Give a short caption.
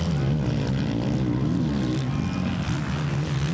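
Several four-stroke 450cc motocross bikes, a Suzuki RM-Z450 and a Kawasaki KX450F among them, racing close together, their engines revving up and down as the riders work the throttle through the turns.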